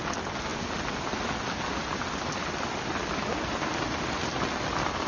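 Heavy rain mixed with hail falling on a sailboat's deck and cockpit: a steady hiss with small sharp ticks of hailstones scattered throughout.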